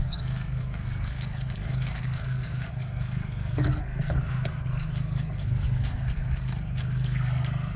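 Outdoor rural ambience: a short, high chirp repeats evenly two or three times a second, with an occasional bird call, over a low steady hum.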